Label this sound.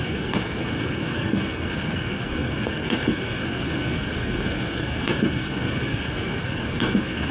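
laptop touchpad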